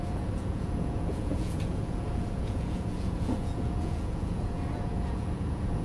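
Steady low rumble of a Beijing city bus heard from inside, with a faint whine that comes and goes and a sharp click about one and a half seconds in.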